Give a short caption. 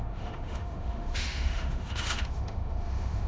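Cabin sound inside a Corail passenger coach rolling slowly out of the station: a steady low rumble with a few sharp creaks and clicks from the coach and running gear.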